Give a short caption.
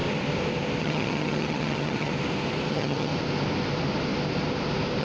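Flour mill plansifters and the surrounding milling machinery running: a loud, steady mechanical noise with a constant hum.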